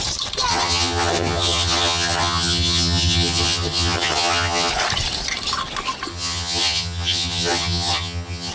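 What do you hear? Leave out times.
Live crabs scrabbling in a basin, their legs and shells making irregular clicks and scratches against its sides, with light splashing in the shallow water at the bottom.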